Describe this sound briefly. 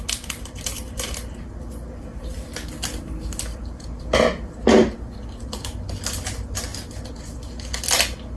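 Hands handling Pokémon trading-card booster packs and cards: a run of crisp clicks and rustles.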